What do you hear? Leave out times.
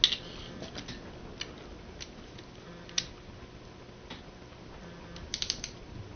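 Ratchet wrench on a long socket extension clicking and tapping metal on metal in short, separate clicks.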